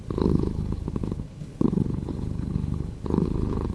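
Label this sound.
cat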